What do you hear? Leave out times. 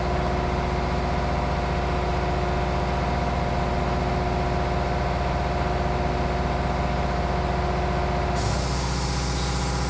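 A machine running with a steady hum.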